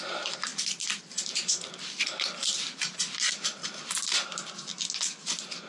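Close-up handling of a tire plug kit: a run of irregular light clicks, rustles and snips as a sticky rubber plug strip is readied.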